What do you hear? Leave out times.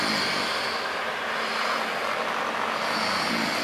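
A man snoring while asleep.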